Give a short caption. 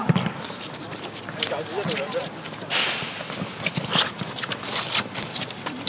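Scattered knocks of footsteps and a football being kicked on artificial turf, with brief voices of players in the background.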